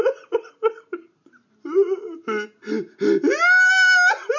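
A man fake-crying in a put-on old woman's high voice: short choppy sobs, a brief pause, then one long high wail near the end, followed by more sobs.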